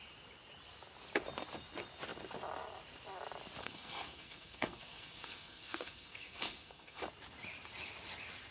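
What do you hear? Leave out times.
A steady high-pitched drone of forest insects, with water sloshing and splashing now and then and a few sharp knocks.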